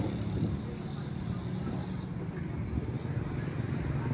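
Roadside ambience: a steady low engine-like hum with distant motorbike traffic.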